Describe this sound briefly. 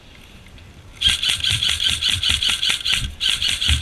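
Airsoft rifle firing on full auto: two long bursts of rapid, evenly spaced shots over the whir of its gearbox.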